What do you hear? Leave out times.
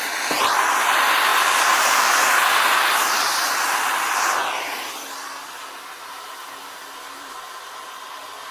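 Gas torch flame hissing steadily as lead body solder is heated on a car door bottom.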